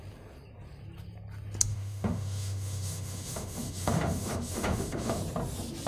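A whiteboard being wiped with an eraser: repeated rubbing strokes across the board, starting about two seconds in after a single sharp click.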